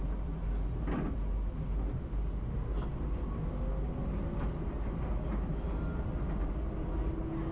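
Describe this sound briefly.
Skylink automated people-mover train, a rubber-tyred car on a concrete guideway, running with a steady rumble heard from inside the car.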